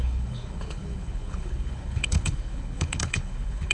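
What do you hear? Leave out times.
Typing on a computer keyboard.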